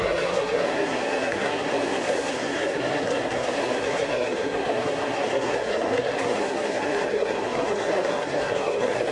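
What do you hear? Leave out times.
Empty sulphur cars of a freight train rolling past at slow speed: a steady, loud rumble of steel wheels on the rails, with a faint steady ringing tone above it.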